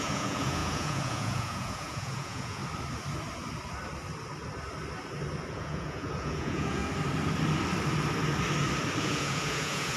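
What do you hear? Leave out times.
Road traffic passing on a wet road: a bus, cars and motorcycles drive by with engine noise and tyre hiss, swelling and fading as each one passes.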